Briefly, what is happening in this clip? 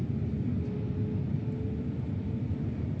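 Airbus A319-100 cabin noise heard from a window seat on approach: a loud, steady low rumble of the engines and rushing air.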